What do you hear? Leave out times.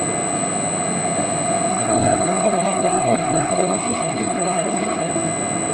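Baldor three-phase induction motor running on a Reliance Electric SP500 inverter drive, with a steady high-pitched whine and a lower steady hum. The speed is turned up from about 560 to about 830 RPM and back down again.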